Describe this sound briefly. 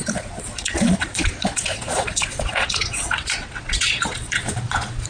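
A small dog chewing and crunching a treat.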